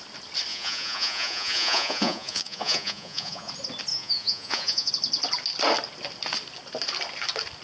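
Water splashing and sloshing as a small toy foil kayak is towed on a string through a shallow stone pool, in irregular bursts with a couple of sharper splashes.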